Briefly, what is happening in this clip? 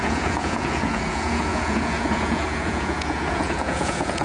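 Cat 320 hydraulic excavator running, a steady mechanical din with many small clanks.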